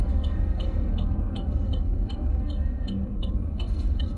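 Low rumble of a car rolling slowly, heard from inside the cabin, with a light, regular ticking about three times a second.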